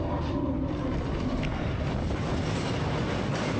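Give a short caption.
Expedition Everest roller coaster train rolling along its steel track with a steady loud rumble.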